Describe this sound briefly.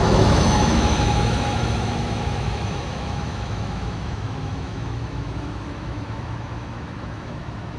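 Amtrak Pacific Surfliner bilevel passenger train rolling out past the platform, a steady rumble of wheels on rail.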